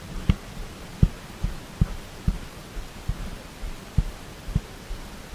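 A run of faint, irregular low thumps, roughly two a second, over a low rumble.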